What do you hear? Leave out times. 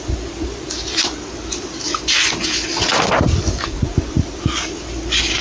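Pages of a glossy picture book being turned and smoothed down by hand: a few soft paper swishes and light taps.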